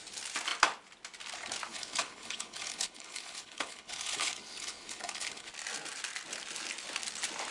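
Gift wrapping paper crinkling and rustling irregularly as a small child handles and picks at a wrapped present, with one sharp tap about half a second in.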